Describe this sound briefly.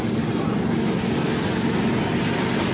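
Steady outdoor background noise, a low hum under a broad hiss, like distant road traffic.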